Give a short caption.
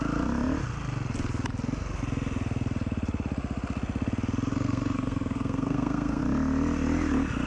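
Motorcycle engine running.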